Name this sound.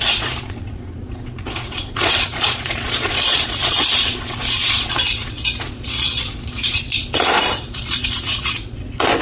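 metal fittings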